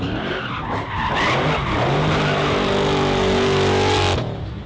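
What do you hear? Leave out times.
A Holden VE SS's V8 engine revving hard and repeatedly while the car drifts, its pitch climbing and falling with each throttle stab, over the hiss and squeal of rear tyres spinning and skidding on the track.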